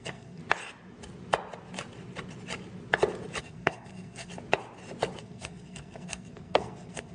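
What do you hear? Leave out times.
Cleaver mincing garlic and shallot on a thick wooden chopping block: many quick, irregular knocks of the blade on the wood, with the blade scraping across the board.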